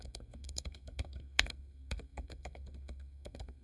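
Typing on a computer keyboard: a quick, uneven run of key clicks, with one louder keystroke about one and a half seconds in.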